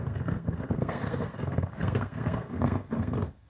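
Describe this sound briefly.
Cat clawing at a corrugated cardboard scratch pad: a run of short raking strokes.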